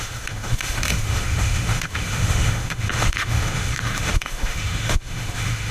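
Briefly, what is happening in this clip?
Windsurf board planing fast over choppy water, heard from a body-mounted camera.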